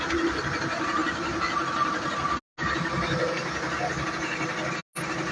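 Fire engine's diesel engine running steadily with a low hum, the sound cutting out briefly twice.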